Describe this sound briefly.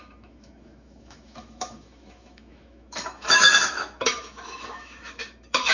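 Metal ladle scraping and clanking against a pot while scooping chhena (curdled milk solids) out into a cloth-lined strainer.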